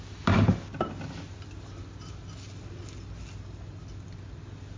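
Kitchenware set down with one sharp, ringing clank, followed about half a second later by a lighter knock, over a faint steady hum.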